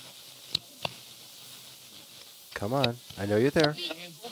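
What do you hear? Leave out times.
Paranormal Systems MiniBox Plus ghost box sweeping the AM band: steady static hiss chopped by rapid, irregular clicks as it jumps between stations.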